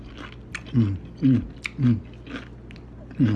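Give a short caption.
A person biting and chewing food with frequent short, crisp crunching clicks.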